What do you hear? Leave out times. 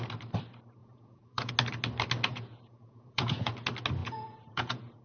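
Typing on a computer keyboard.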